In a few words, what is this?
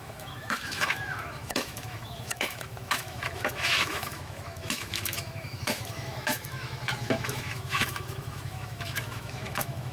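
knife chopping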